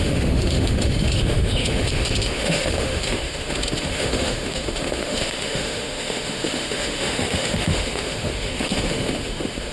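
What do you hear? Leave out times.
Mountain bike rolling fast over dry leaf litter on forest singletrack: tyres crunching through leaves, with chain and frame rattles and sharp knocks over roots and bumps.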